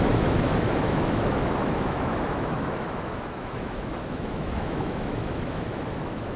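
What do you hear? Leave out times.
Ocean surf washing in a steady hiss, slowly fading out.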